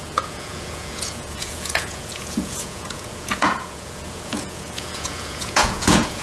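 Scattered clicks and knocks of a motorcycle fuel pump assembly's plastic and metal parts being handled and fitted together over a metal workbench, the loudest knock about five and a half seconds in.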